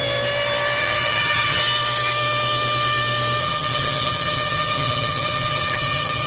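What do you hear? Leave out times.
Table saw running and cutting a raised-panel bevel into the edge of a small wooden box lid fed on edge along the fence, a steady motor whine under the hiss of the blade in the wood.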